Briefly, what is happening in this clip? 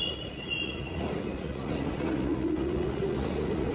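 R46 subway train moving along the platform with a steady rumble.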